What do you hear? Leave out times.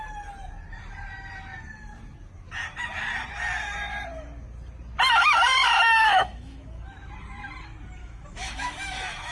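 Gamefowl roosters crowing one after another, some near and some farther off.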